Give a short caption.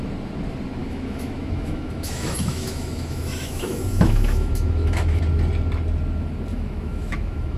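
MAN Lion's City city bus with a 4-speed Voith automatic, heard from the driver's cab while driving: a steady engine and road noise.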